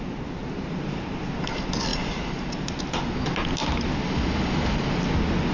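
Thin metal crab pick scraping and clicking against the shell of a cooked brown crab claw while picking out the meat, a few sharp clicks between about two and four seconds in, over a steady low rumble.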